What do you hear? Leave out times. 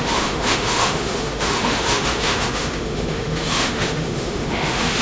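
Thin unlined leather gloves rubbing and rustling as they are pulled onto the hands and worked down over the fingers, in soft irregular strokes.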